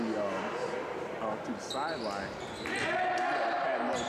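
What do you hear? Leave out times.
A basketball bouncing on a hardwood gym floor, with many players' and spectators' voices shouting and talking and a few sharp knocks, echoing in a large gymnasium.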